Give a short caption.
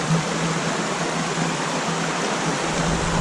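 Creek water rushing over rocks and small cascades, a steady even hiss.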